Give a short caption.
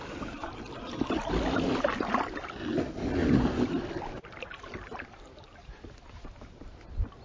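Sea water sloshing and swishing around people wading through the shallows as they haul a bait drag net, in uneven swells, with wind buffeting the microphone.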